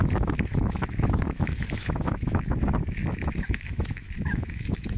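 Wind rumbling on the microphone of a camera carried on a moving bicycle, with rapid irregular knocks and rattles as it is jolted along a bumpy path.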